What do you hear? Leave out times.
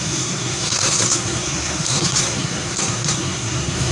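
Light scattered clicks and crackles of crisp fried potato chips shifting in a glass bowl, over a faint steady hum.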